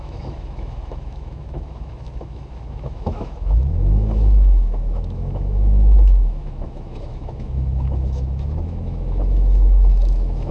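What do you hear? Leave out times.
Jeep Wrangler JK's engine running low and steady as it crawls a rocky dirt trail, swelling louder several times as it pulls up the climbs. Scattered light ticks and knocks run through it.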